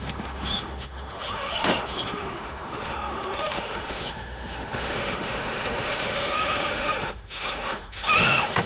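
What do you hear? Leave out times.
Traxxas TRX-4 RC rock crawler's electric motor and gears whining on and off, rising and falling in pitch as it climbs over rocks, with sharp knocks and scrapes of its tyres and body against the stone.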